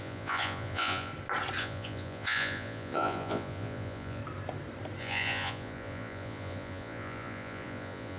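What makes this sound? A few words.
mixing bowl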